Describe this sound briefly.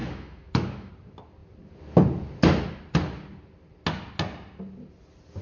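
Hammer blows on a wooden block, driving a polyethylene auger-trough liner end piece down into a corn head's steel auger trough until it snaps into place.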